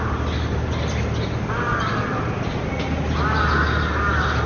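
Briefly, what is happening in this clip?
Birds calling over and over, short calls following one another in runs, over a steady low hum, with a few sharp clicks.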